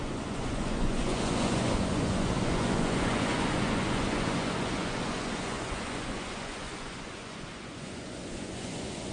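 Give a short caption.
Ocean surf: waves breaking and washing in as a steady rushing noise that swells and fades in three slow surges.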